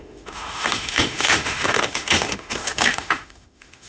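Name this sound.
book pages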